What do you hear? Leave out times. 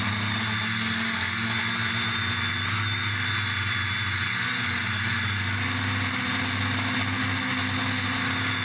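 Quadcopter's electric motors and propellers whining steadily right next to the onboard camera.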